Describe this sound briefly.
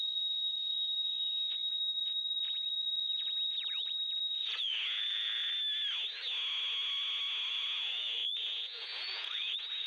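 Audition germanium AM pocket transistor radio squealing loudly through its small speaker.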